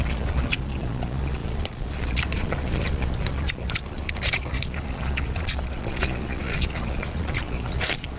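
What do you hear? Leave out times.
Close-miked eating sounds of a person chewing soft stewed pork: wet smacking and many short clicks, over a steady low rumble.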